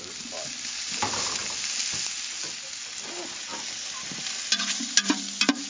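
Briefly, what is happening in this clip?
Cubes of bacon frying in a large aluminium stockpot, starting to render their fat: a steady sizzle over the scrape and clack of a metal utensil stirring against the pot.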